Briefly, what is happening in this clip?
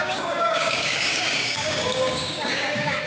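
Basketball game sounds in a gym: a ball bouncing on the hardwood floor, with indistinct shouts from players, echoing in a large hall.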